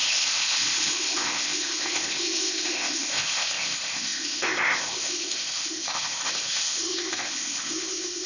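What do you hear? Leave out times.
Food sizzling in a frying pan on a gas stove while a utensil stirs it, scraping and tapping the pan.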